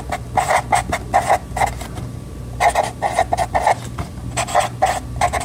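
Black felt-tip marker writing on lined notebook paper: faint, quick scratching strokes as words are written, with a pause of about a second a third of the way in.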